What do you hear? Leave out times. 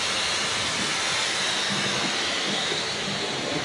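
Steady hiss of a vacuum waste-oil drain barrel running, drawing old oil out of the dozer's drain receptacle.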